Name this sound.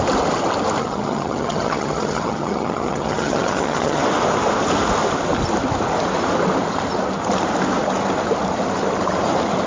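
waves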